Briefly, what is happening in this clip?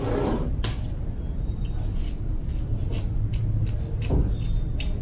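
A Philips BT1232/15 battery beard trimmer runs with a steady electric buzz while trimming forearm hair.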